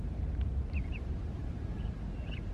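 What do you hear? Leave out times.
Muscovy ducklings peeping in short, high chirps, often in pairs.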